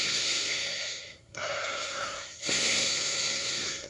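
A person breathing, three long breaths in a row.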